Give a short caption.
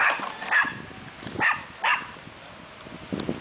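An animal barking.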